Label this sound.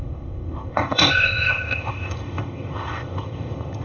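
kitchen utensils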